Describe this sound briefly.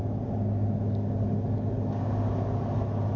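Cirrus SR20 light aircraft's piston engine and propeller droning steadily, heard inside the cabin.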